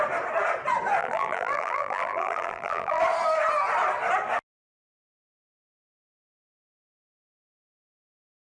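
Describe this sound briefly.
Dogs barking and yipping.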